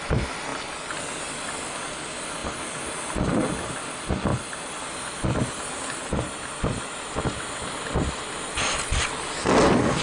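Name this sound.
vacuum cleaner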